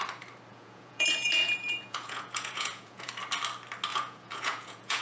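Pieces of crushed ice clinking into a glass mug and rattling in a plastic cup as they are picked out by hand: one ringing glass clink about half a second in, then a run of smaller clicks and clatters.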